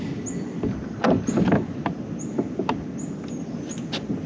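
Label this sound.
boat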